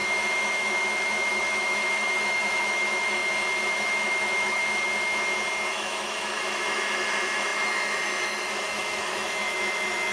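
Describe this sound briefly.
KitchenAid Heavy Duty K5SS stand mixer running unloaded, its wire whip spinning in an empty stainless bowl: a steady motor whine with gear hum.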